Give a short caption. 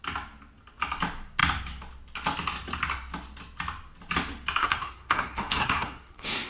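Typing on a computer keyboard.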